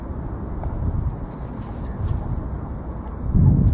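Steady low rumble of wind on the microphone with faint rustling, swelling near the end.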